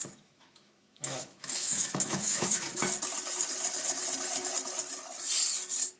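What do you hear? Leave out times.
Wire whisk beating egg yolks and sugar in a stainless steel bowl until pale, a fast rattle of metal on metal.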